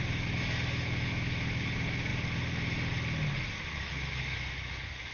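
Motorboat engine running steadily at speed while towing, then easing off about three seconds in, its note dropping and fading. The rush of the wake runs throughout.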